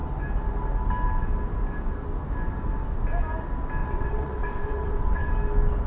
Binaural recording of city atmosphere on first Christmas Day.
Recorded with Soundman OKM on Sony PCM D-100